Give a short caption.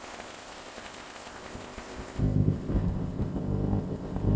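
Steady hiss of rain falling on the beach.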